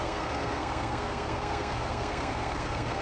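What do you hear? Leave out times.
Pierce Velocity fire engine's diesel engine idling steadily, heard up close beside the truck.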